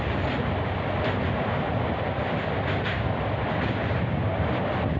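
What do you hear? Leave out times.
Passenger train running over a steel truss bridge, heard from an open carriage doorway: a loud, steady rumble and rattle of wheels on the track, with a few faint clacks.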